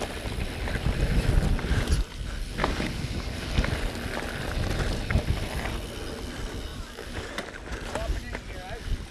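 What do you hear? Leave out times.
Specialized Enduro 29 mountain bike rolling down a dirt singletrack: tyre noise on dirt with the bike rattling and knocking sharply over bumps a handful of times. Wind buffets the handlebar camera's microphone.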